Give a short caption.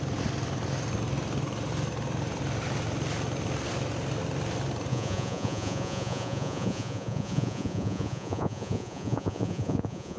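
Small boat's outboard motor running steadily at cruising speed, heard from aboard.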